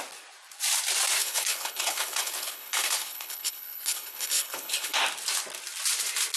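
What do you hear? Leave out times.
Plastic cling film crinkling and rustling as a sheet is pulled from the roll and spread out by hand, irregular with a few sharper crackles.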